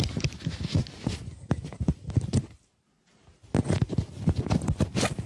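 Handling noise from a clip-on lavalier microphone being fitted to clothing: close rubbing and knocking against the mic. The sound cuts out completely for about half a second near the middle, then the rubbing and knocks resume.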